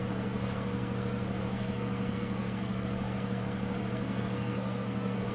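Steady low hum of room tone, with a faint click just after the start as the shotgun is handled.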